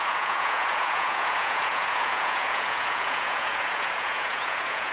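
Applause, an even clatter that slowly fades.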